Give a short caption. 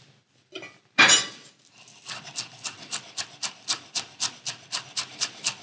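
Chef's knife finely chopping fresh chives on a wooden cutting board.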